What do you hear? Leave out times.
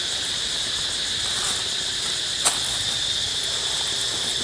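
Steady, high-pitched chorus of insects buzzing without a break, with a few faint scattered clicks.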